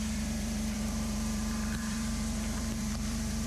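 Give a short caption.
Indexable high-feed face mill cutting steel in a CNC machining center, giving a loud, steady singing tone at one pitch from the inserts striking the work, with a hiss of chips over it.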